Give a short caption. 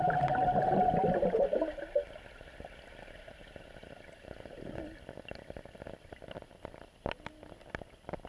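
Underwater sound in a swimming pool.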